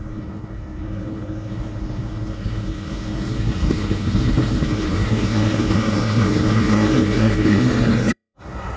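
Train passing, its rumble and rail noise growing louder over several seconds with a faint high whine. The sound cuts out abruptly near the end, then train noise resumes.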